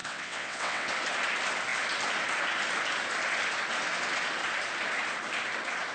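Audience applause: many people clapping, building in the first second, holding steady, then dying away near the end.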